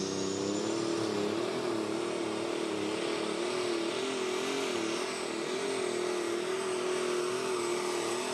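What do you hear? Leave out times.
Ford 9710 pulling tractor's diesel engine revving up hard and held at high revs under full load while pulling the sled, its pitch wavering slightly.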